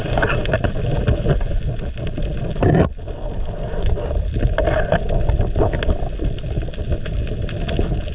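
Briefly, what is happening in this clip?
Underwater sound picked up by a camera in its waterproof housing on a coral reef: a steady low rumble of water with scattered fine crackling clicks.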